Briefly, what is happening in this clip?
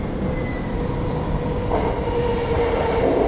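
Yokosuka Line E217 series electric train pulling into a station platform and braking. Its wheels rumble on the rails under a whine that slowly falls in pitch as it slows.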